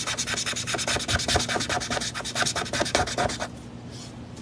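Marker tip scratching across paper in quick, short back-and-forth colouring strokes. The strokes are faint and break off about three-quarters of the way through. The pen is one its user thinks is drying out.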